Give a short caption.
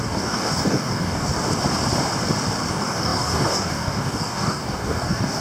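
Wind noise on the microphone in uneven gusts over a steady hiss of water passing the hull of a sailboat under way on calm water.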